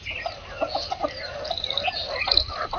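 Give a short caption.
Flock of free-range desi chickens clucking.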